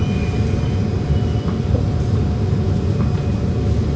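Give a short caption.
Singapore MRT electric train heard from inside the carriage as it draws alongside a station platform: a steady low running rumble with faint steady motor whine.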